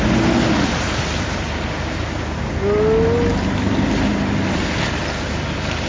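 Wind buffeting the microphone: a steady rushing noise, with faint distant voices in the background.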